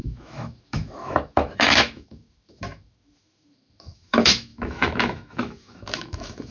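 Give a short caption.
Scattered scraping and rubbing as tailor's chalk is drawn along a ruler over fabric and the ruler is handled.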